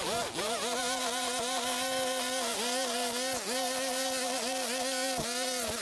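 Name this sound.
power tool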